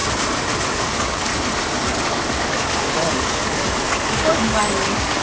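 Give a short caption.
Steady rushing splash of a fountain's water spout falling into its stone basin, mixed with general outdoor background noise and faint voices of people nearby.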